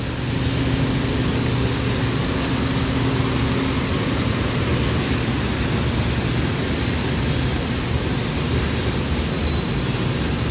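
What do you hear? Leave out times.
Freight train of tank cars and covered hoppers rolling past steadily, a continuous noise of wheels on rail.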